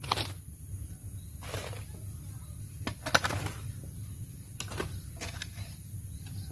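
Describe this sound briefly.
Irregular scrapes and knocks of soil being worked around a freshly planted avocado seedling, about ten short noises spread unevenly, over a low steady rumble.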